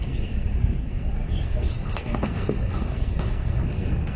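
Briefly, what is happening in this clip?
Steady wind rumble on the microphone.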